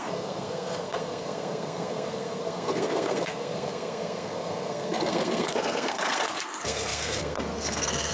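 Flush-cut saw trimming protruding wooden corner keys flush with a plywood box: two short spells of quick rasping saw strokes, the second longer, with a few sharp clicks. A rougher rubbing noise follows near the end.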